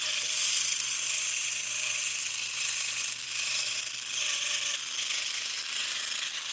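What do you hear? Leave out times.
Small electric motor and gears of a motorized Thomas Wooden Railway Lady toy engine running steadily with a whirring sound, its wheels driven.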